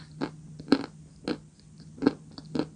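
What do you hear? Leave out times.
Dry edible clay being bitten and chewed close to the microphone.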